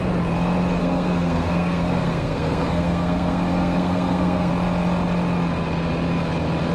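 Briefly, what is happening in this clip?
ATV (quad bike) engine running steadily while riding along a dirt trail, its pitch shifting slightly now and then as the throttle changes.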